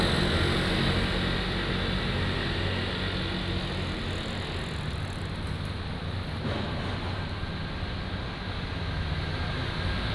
The town in the morning, Morning streets, Traffic Sound, In front of the convenience store
9 October 2014, 06:16